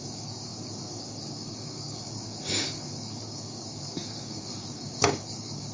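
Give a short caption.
Steady, even high-pitched hiss of background noise.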